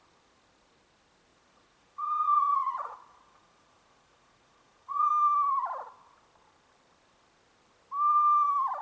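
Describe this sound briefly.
Eastern screech owl calls.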